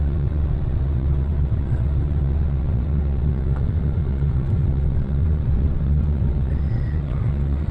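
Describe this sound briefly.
Car cabin noise while driving slowly.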